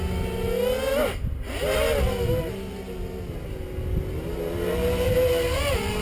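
Motors and propellers of a Peon 230 3D-printed quadcopter in flight, a steady whine whose pitch rises and falls as the throttle changes. About a second in it dips briefly, then sweeps up and back down in a throttle burst.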